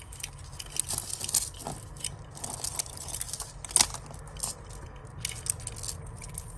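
Costume jewellery chains and beads clinking and rattling in the hands as a tangled bundle of necklaces is picked apart: irregular small clicks and rustles, the sharpest about three and a half seconds in.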